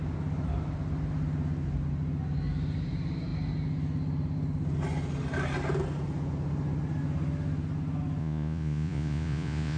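Krisbow bench drill's electric motor running steadily with a constant hum. A brief rustle of handling comes about four and a half seconds in.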